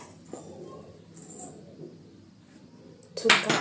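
A few faint, light clinks and knocks of a metal spoon and plastic containers as ingredients are spooned into a plastic mixing bowl. A woman's voice speaks briefly near the end.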